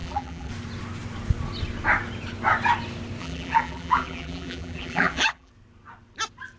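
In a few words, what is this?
puppy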